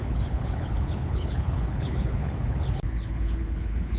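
Small birds chirping, short high falling chirps a few times a second, over a steady low rumble. A faint steady hum joins about three seconds in.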